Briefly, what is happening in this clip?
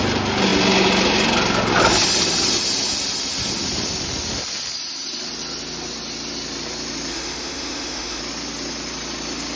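Wood-Mizer LT15 band sawmill running, its gasoline engine driving the band blade through an alder log as it saws off a slab.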